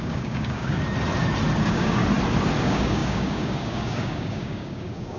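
Inverted steel roller coaster train rumbling along the track overhead, swelling about one and a half to two and a half seconds in and then fading as it moves away.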